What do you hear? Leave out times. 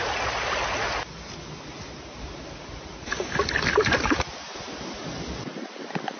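A flowing stream runs steadily, its loudness jumping up and back down abruptly.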